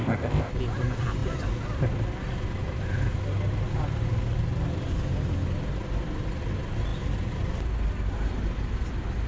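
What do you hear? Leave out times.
Steady low rumble of vehicle engines and traffic, with people talking in the background.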